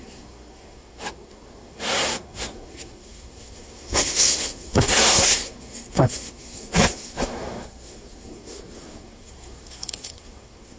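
White-tailed deer nosing the trail camera up close: a series of breathy puffs and sharp knocks against the camera, loudest about four and a half and six seconds in.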